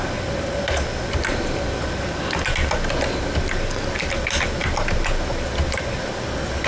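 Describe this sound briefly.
Typing on a computer keyboard.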